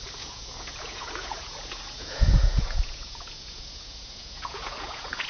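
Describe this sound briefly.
Shallow creek water trickling as a steady hiss, broken by scattered splashes and rustles.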